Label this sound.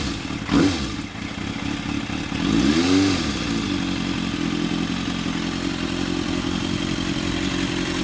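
motorcycle engine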